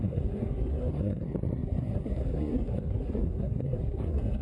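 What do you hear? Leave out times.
Airflow buffeting the microphone of a camera mounted on a hang glider in flight: a loud, steady low rumble of wind noise that holds even throughout.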